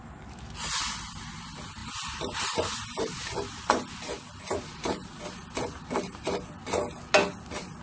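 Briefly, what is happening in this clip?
A perforated metal ladle scraping and stirring through hot salt in a kadai as chickpeas dry-roast in it.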